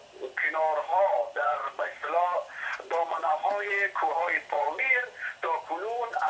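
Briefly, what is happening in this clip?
A man speaking continuously, his voice thin and narrow like sound over a telephone line.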